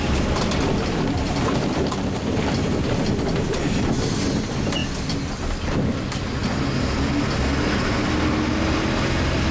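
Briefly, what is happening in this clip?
Inside a Mercedes-Benz O-500M intercity bus on the move: the diesel engine running under road noise.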